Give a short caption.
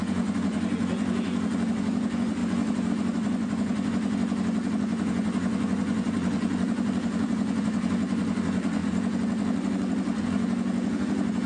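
Suzuki GS550 air-cooled inline-four motorcycle engine idling steadily while its carburettors are tuned at idle, with cylinder four's mixture too lean.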